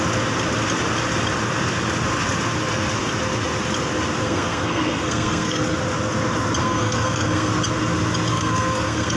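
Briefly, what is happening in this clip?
A moving road vehicle heard from inside its cabin: a steady engine hum over road and wind noise.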